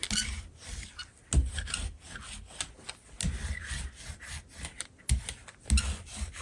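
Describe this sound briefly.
A hand brayer rolled back and forth through paint on a gel printing plate: repeated rubbing, rasping rolling strokes with short pauses between them.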